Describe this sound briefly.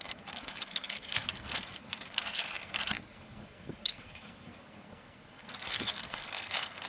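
LEGO 60052 blue cargo train locomotive running on plastic track through snow: faint, dense, irregular clicking and crunching of wheels on slushy rails.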